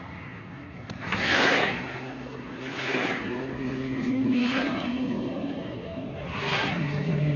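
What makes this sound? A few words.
lake waves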